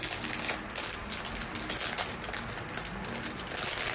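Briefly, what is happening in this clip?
Clear plastic packaging rustling and crinkling as it is handled.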